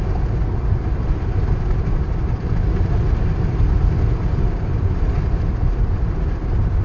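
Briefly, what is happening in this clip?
A car driving at road speed, heard from inside the cabin: a steady low rumble of road and engine noise.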